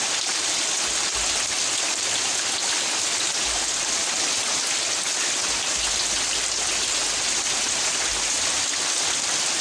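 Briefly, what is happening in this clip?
Steady rain falling on wet ground and foliage: an even, unbroken hiss.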